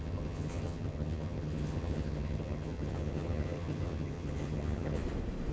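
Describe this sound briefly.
CSX mixed freight train's cars rolling past at close range: a loud, steady rumble of steel wheels on the rails.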